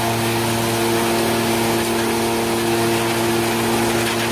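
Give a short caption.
Belt-driven wood sawdust machine running steadily with a loud, even hum and whirr. A few brief louder bursts of noise break through, as wood is fed in and ground.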